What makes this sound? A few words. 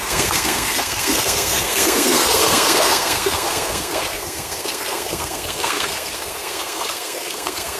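ocean waves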